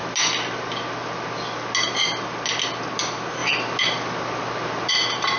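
Sharp, ringing clinks of a spoon against a bowl, about a dozen at irregular intervals, as beaten egg mixture is scraped out onto a paratha on the griddle.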